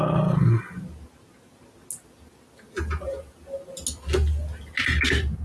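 A man's drawn-out hesitant "uh" trailing off about half a second in, then scattered keyboard clicks and light desk knocks, with a cluster of them near the end.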